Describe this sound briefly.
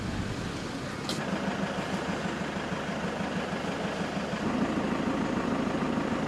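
Outdoor street sound dominated by vehicle engines running.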